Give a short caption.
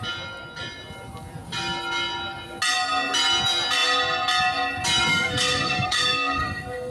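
Church bells ringing.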